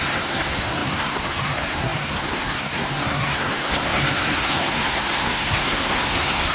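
Small moorland stream running over rocks in a little cascade: a steady, even water noise.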